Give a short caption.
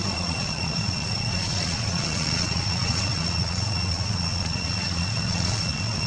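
Steady outdoor background noise.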